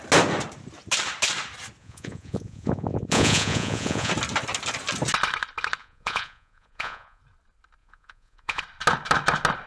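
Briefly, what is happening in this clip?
Close-range gunfire from rifles.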